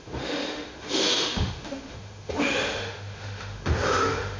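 A man breathing hard under exercise effort while working with dumbbells: four forceful breaths through nose and mouth, about a second and a half apart. There are a couple of soft low thuds as his feet land on the rubber gym floor.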